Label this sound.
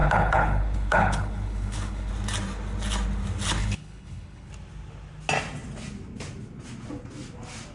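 cleaver chopping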